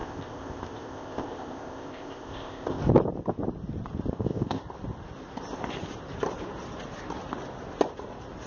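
Tennis ball struck by rackets in a doubles rally: a few sharp pops about a second and a half apart, the last the crispest, over steady wind noise on the microphone.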